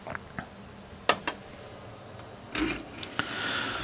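A few faint clicks and light knocks of small metal parts being handled while the clutch push rod and needle-bearing pressure plate are fitted, the sharpest click about one and a half seconds in, with a short scrape near the end.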